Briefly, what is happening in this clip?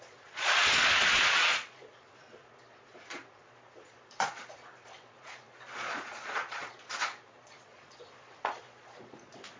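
Hand spray bottle misting plants.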